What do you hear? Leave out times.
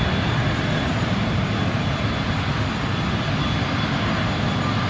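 Airbus A320-251N's CFM LEAP-1A turbofans running at taxi power: a steady low rumble with a thin, constant high whine.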